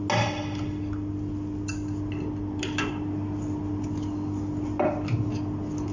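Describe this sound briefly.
Metal clinks of an adjustable spanner on a screw-extractor tool as it is turned to back a broken angle-valve thread out of the wall fitting: a few separate clinks.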